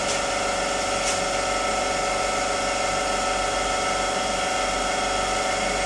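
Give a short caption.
Steady machine hum: several fixed tones over a low hiss, unchanging throughout.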